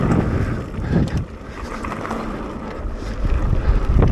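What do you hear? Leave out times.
Wind buffeting the microphone of a mountain bike rider moving at speed, over the rumble and rattle of the bike on a forest trail.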